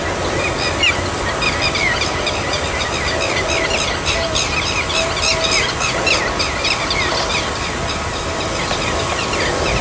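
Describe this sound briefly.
Sarus cranes calling at a distance.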